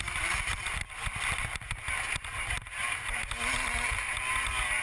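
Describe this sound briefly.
Motocross bike engine revving up and falling back again and again as the bike accelerates and shifts along a dirt track. Steady wind buffeting on the bike-mounted camera's microphone runs underneath.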